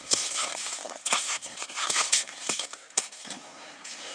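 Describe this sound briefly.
Several hand-held snow shovels cutting and scraping into packed snow, with irregular crunches and scrapes in quick succession.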